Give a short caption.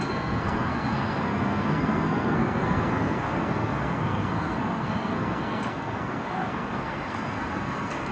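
Steady low rumble of engines and road traffic, with no distinct events.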